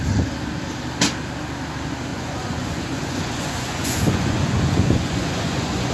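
Small narrow-gauge railway locomotive standing and running steadily with a low rumble, with wind buffeting the microphone in gusts. A sharp metallic click comes about a second in, and a short hiss about three and a half seconds in.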